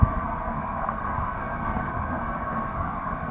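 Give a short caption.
Underwater ambience picked up by a camera submerged in shallow water: a steady, muffled wash of water noise with scattered small clicks and knocks.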